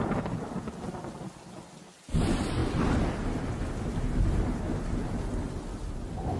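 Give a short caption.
Thunderstorm.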